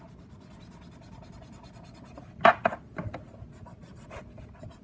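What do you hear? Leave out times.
Copic Sketch alcohol marker's brush nib rubbing and scratching faintly across card stock in quick, pressed strokes.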